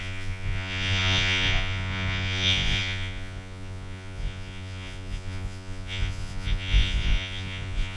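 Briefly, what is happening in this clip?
Skis hissing through snow on a steep descent, swelling and fading with each turn, over a steady rumble of wind on the GoPro's microphone.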